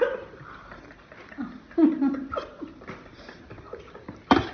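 Brief low chuckles and murmurs from people eating together, with a single sharp clink or knock near the end.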